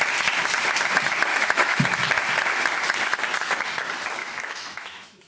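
Audience applauding, many hands clapping together, fading out near the end.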